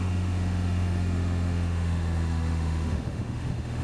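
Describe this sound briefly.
BMW R1200ST motorcycle's flat-twin engine running under way, its note rising and falling with the throttle.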